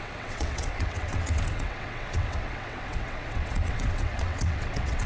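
Typing on a computer keyboard: a faint, irregular run of key clicks that starts about half a second in, as a short word is typed.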